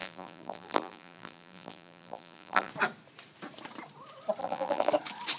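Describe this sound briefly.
Domestic hens clucking.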